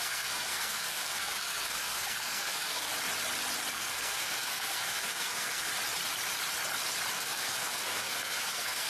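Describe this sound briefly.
A flowing stream: steady rushing and trickling water with an even, unbroken level.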